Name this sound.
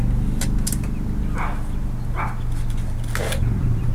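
shifter parts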